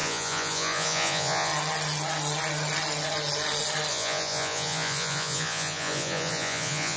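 Mortar spraying machine running steadily, a low motor hum under an even hiss as plaster mortar is sprayed from the hose-fed gun onto a brick wall.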